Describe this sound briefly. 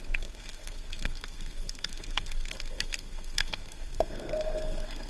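Underwater sound picked up by the camera in its waterproof housing.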